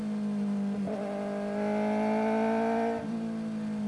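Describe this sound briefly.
Kawasaki Ninja ZX-4RR's inline-four through an SC Project exhaust.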